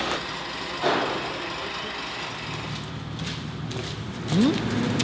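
A motor vehicle engine running, its low hum growing louder through the second half, with a short rising whine about four and a half seconds in.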